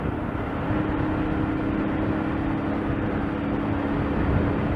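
Motorcycle engine running steadily while riding, a steady drone over a rushing noise, getting a little louder about a second in.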